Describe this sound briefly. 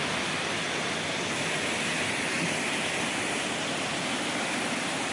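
Mountain waterfall: a steady, loud rush of falling water.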